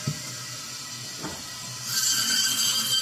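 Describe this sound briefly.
Electric meat band saw cutting through a block of frozen meat.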